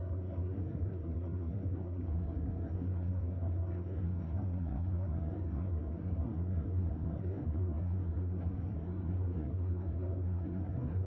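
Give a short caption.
Train running along the line, heard from inside the driver's cab: a steady rumble with a strong low hum.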